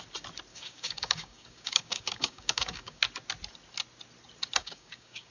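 Close-up eating sounds: chewing and handling food, heard as a run of irregular, sharp little clicks.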